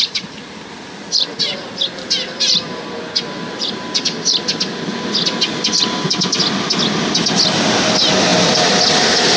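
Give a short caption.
Passenger train of coaches passing close by on steel rails. Sharp clicks come as it approaches.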